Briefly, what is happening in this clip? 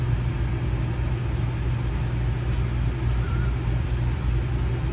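Steady low hum and rumble with no distinct events; no clatter from the tipping chair stands out.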